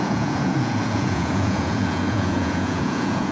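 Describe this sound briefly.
Handheld gas torch running as its flame heats the neck of a glass bottle: a steady rushing hiss over a continuous low rumble.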